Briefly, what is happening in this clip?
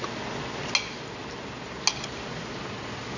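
Steady hum of a small eatery's room ambience, with three sharp clicks of a steel spoon knocking against a ceramic plate.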